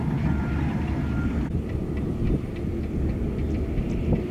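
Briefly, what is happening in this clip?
Heavy earthmoving machinery with a diesel engine running steadily, a low engine rumble with a few faint clicks and knocks on top.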